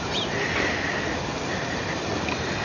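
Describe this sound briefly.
Outdoor ambience.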